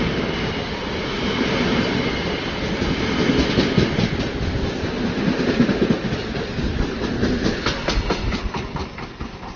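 LIRR M7 electric multiple unit passing at speed close by without stopping: a steady rumble of steel wheels on rail. From about six and a half seconds in comes a quick run of wheel clicks over the track, and the sound fades near the end as the train goes by.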